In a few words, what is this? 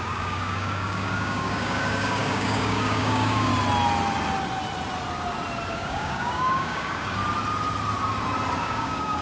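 siren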